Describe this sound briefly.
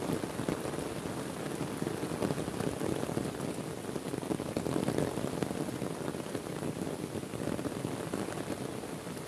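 Heavy rain pouring steadily onto a lake surface and the muddy ground and grass beside it.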